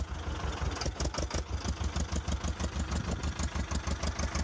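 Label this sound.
tractor engine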